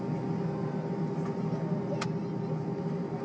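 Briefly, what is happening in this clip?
Steady cabin noise of an Airbus A320 on the ground with its jet engines idling: a constant rushing hum with a steady whine on top.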